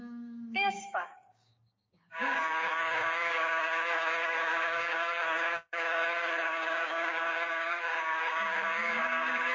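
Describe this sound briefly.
A recorded wasp buzzing.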